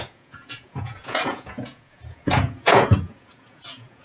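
Cardboard trading-card box and foil card packs being handled: several short scrapes and rustles as packs are pulled out and stacked, with a louder knock about three seconds in.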